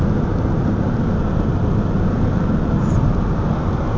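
Steady low rumble of road and engine noise heard from inside the cabin of a moving Ford Freestyle.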